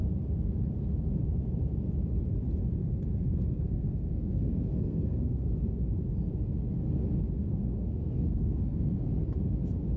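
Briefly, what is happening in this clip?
Steady low rumble of a jet airliner's engines and rushing air, heard from inside the passenger cabin in flight.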